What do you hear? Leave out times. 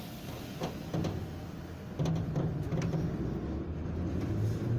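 Ezh3 metro car running with a steady rumble.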